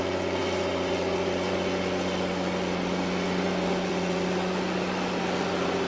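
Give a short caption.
Challenger MT765B rubber-tracked tractor's diesel engine running steadily under load while pulling an eight-furrow semi-mounted Gregoire Besson plough.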